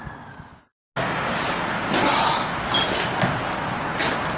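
Background hiss fading out into a brief total dropout about a second in, then a steady hiss with four short, sharp knocks spaced irregularly, under a second apart.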